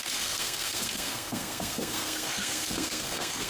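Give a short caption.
A bed bug detection dog sniffing along a couch and into a corner while searching for bed bugs: irregular short bursts of breath noise, a few of them louder, with soft shuffling.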